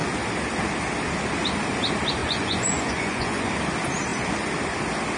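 River water running in a steady rush, with a songbird giving a quick run of about five short chirps about one and a half seconds in, followed by a couple of higher single calls.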